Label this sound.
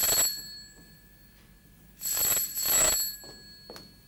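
telephone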